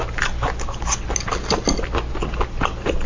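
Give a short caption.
Close-miked chewing of braised kimchi and pork: wet, crunchy mouth sounds and small irregular crackles.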